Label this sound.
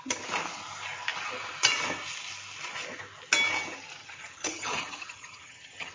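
spatula stirring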